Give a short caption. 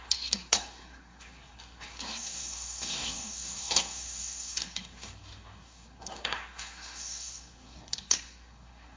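Die-cast toy cars being set down and pushed together on a tabletop: scattered sharp clicks and knocks of metal and plastic.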